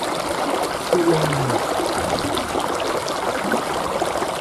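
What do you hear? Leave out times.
Canal water rushing and splashing over a small drop, a steady noisy flow.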